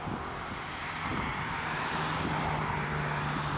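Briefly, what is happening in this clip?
Vehicles passing by.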